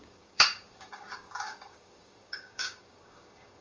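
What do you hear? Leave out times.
Glassware and a glass juice bottle handled on a kitchen counter.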